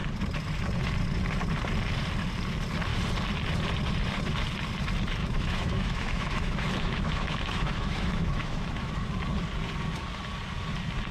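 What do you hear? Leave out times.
Wind rumbling on the microphone and tyres crackling over a gravel trail as an electric mountain bike is ridden, with a thin steady whine that runs throughout and a few sharp clicks.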